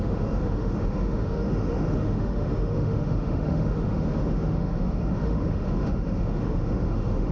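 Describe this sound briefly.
Car driving along a road: a steady low rumble of tyre and engine noise.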